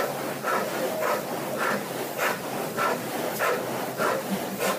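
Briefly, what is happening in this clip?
A person doing bicycle crunches.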